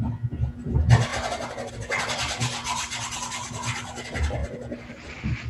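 A paintbrush rubbing and scrubbing across a stretched canvas in quick back-and-forth strokes. It is faint, starts about half a second in, and eases off near the end.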